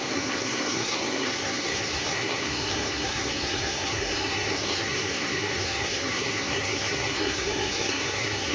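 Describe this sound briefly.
Suzuki Every's engine idling steadily while it warms up.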